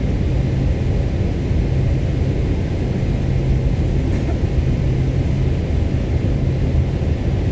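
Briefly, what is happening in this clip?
Steady engine and airflow noise inside the economy cabin of a Boeing 747-8, its GEnx-2B engines running, with a constant low hum and no change in level.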